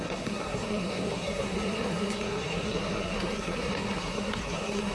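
Electric kayak under way: its brushless motor and propeller run with a steady hum over water and wind noise, with a few faint ticks.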